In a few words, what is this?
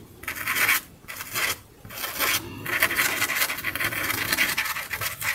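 pen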